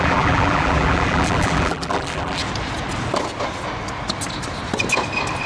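Tennis ball struck by rackets in a rally: a handful of sharp pops of ball on strings and bounces, some nearer and louder, others faint from the far end of the court. A steady background rush drops away about two seconds in.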